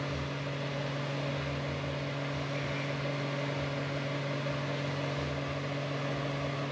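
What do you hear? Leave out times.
Steady machine hum with a low, even drone and fainter higher tones, unchanging throughout.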